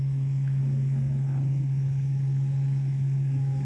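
Steady low mechanical hum at an even level, with a faint thin higher whine coming in about a second in.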